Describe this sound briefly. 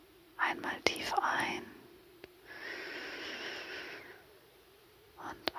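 A woman whispering softly, close to the microphone.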